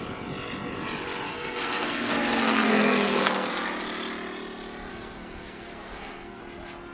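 Giant-scale RC Focke-Wulf Fw 190's Moki radial engine and propeller flying past: the sound swells to its loudest about two and a half seconds in, the pitch drops as the plane goes by, and then it fades as the plane climbs away.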